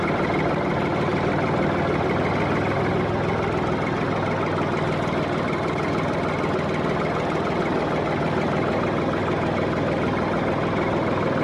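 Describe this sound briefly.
Loud, steady tractor engine sound running with no change in pitch.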